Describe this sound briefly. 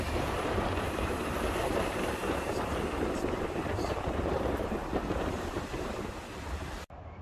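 Steady outdoor noise with a strong low rumble, as from traffic or wind on the microphone.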